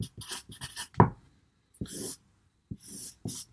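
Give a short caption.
Felt-tip marker writing on paper.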